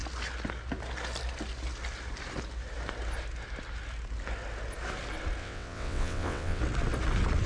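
Mountain bike rolling over a soft, muddy grass trail: tyre noise with scattered clicks and rattles from the bike, over a steady low rumble, getting a little louder near the end.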